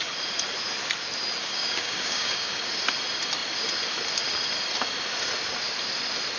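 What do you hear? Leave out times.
Steady chorus of night insects, with high, continuous trills that break off and resume.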